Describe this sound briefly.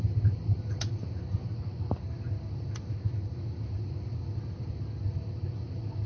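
Steady low rumble inside a jet airliner's cabin on final approach, engine and airflow noise at an even level with a faint steady hum above it.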